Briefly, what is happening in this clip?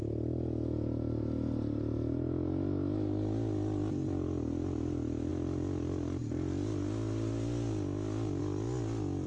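Utility ATV engine running under load while riding a rough trail, its pitch rising and falling with the throttle.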